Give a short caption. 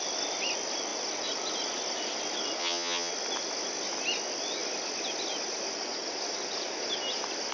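A steady, shrill insect chorus that never lets up, with many short bird chirps scattered through it over a soft even hiss.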